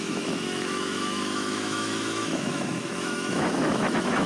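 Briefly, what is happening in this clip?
Dirt bike engine running under way, heard from on the bike.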